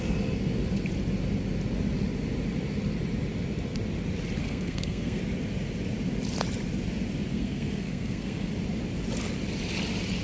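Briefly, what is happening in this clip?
Steady low outdoor rumble.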